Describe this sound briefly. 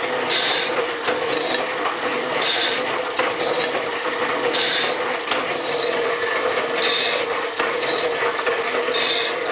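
Metal shaper running on a planing cut across a lathe tailstock base.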